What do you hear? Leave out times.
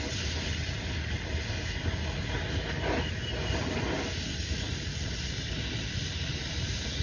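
Gas torch flame hissing steadily as it heats a copper refrigerant-line fitting on an evaporator coil for soldering.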